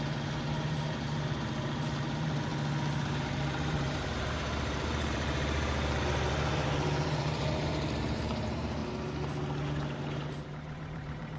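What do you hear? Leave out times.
Kubota ME5700 tractor's 2746cc diesel engine running steadily.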